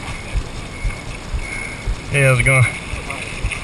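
Mountain bike rolling over a dirt singletrack trail, heard from a bike-mounted camera: a low, uneven rumble with small irregular knocks and rattles from the frame and tyres over the ground.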